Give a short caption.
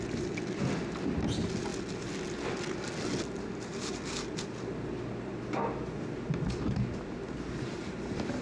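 Sauce-coated chicken feet poured from a plastic bag into a steel tray of spicy sauce: wet squelching and slapping in irregular bursts as they slide out and land, over a steady low background hum.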